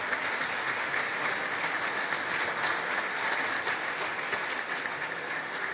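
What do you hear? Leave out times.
Audience applauding.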